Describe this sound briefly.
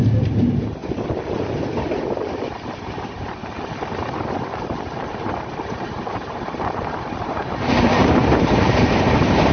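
Passenger train pulling out of the station.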